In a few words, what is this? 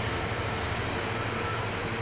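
haul truck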